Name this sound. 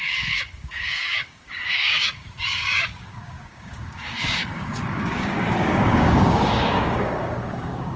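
bird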